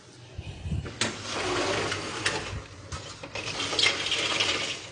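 A sliding window in a metal frame being pushed open: an uneven scraping, rushing noise with a few sharp clicks and knocks.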